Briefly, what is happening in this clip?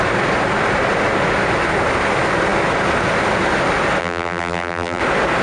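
Vehicle engines idling in stopped highway traffic, a steady low hum over road noise.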